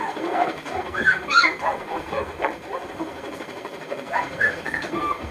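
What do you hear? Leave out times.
Shiba Inu puppies whining and whimpering in high, arching cries.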